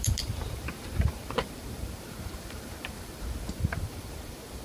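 A dog-training clicker clicked once, a sharp double click about a quarter second in, marking the dog's chin touch for a treat; a few faint ticks and taps follow.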